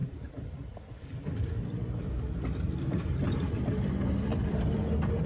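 Electric streetcar rolling past close by. A low rumble and hum grow louder about a second in, with a series of sharp clicks from its wheels on the track.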